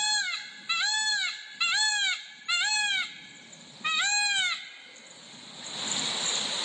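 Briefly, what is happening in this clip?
Peacock calling.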